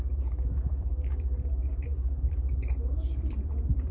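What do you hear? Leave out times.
A person chewing a mouthful of bibimmyeon noodles, with scattered small mouth and chopstick clicks, over a steady low hum.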